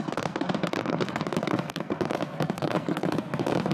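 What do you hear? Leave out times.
Aerial fireworks shells bursting in a dense, unbroken barrage.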